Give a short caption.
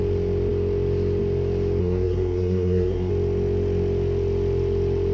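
Small tiller outboard motor running at a steady high speed, pushing a jon boat across the water, with one held pitch that does not change.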